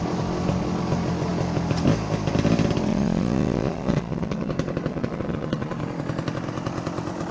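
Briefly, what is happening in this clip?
Dirt bike engine running steadily at idle.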